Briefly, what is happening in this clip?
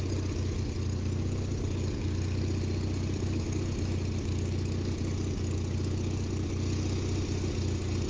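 The engine of a hydraulic lifting machine running steadily at idle: a low, even hum that holds without change.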